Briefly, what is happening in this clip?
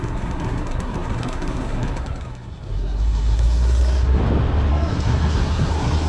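Steady road and traffic noise of a car driving through city streets: a continuous rumble of tyres and engine.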